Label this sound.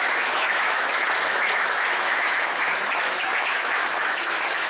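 applause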